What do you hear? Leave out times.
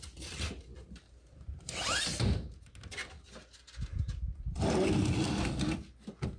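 Scraping and rubbing handling noises.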